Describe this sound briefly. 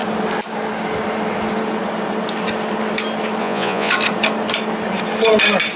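Metal clinks and clanks of a steel swivel caster being handled and fitted against a steel engine-stand leg.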